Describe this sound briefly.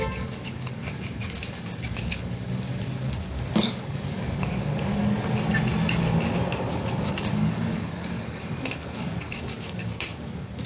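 Scissors snipping and trimming the rims of cut-off amber plastic medicine-bottle tops: many sharp, irregular clicks and snips over a steady low background noise.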